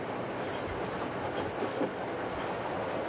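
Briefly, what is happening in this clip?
Field recording of a JNR Class C62 steam-hauled train running steadily, its wheels and cars clattering along the track, played back from a 1971 vinyl LP.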